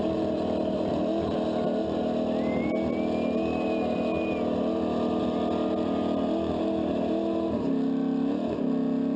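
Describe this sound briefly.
Nissan 350Z's 3.5-litre V6 revving hard during a burnout.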